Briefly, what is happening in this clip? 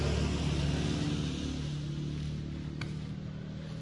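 Road traffic.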